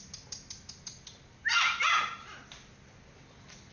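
Belgian Malinois puppy barking, two quick barks about two seconds in, over faint repeated clicks.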